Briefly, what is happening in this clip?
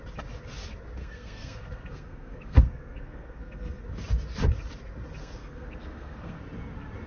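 Handling knocks in the rear cabin of an Isuzu D-Max double cab over a steady low hum.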